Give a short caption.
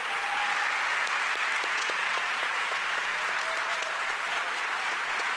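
Large audience applauding steadily and at length, with a few cheers rising over the clapping.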